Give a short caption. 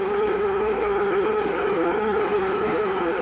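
ZMR250 250-size FPV quadcopter's brushless motors and propellers whining, heard through its onboard camera, the pitch sagging and climbing with throttle.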